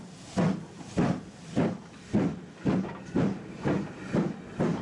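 GWR Manor class 4-6-0 steam locomotive 7820 Dinmore Manor pulling away with its train, its two-cylinder exhaust chuffing in a regular beat that quickens from under two to over two chuffs a second as it gathers speed.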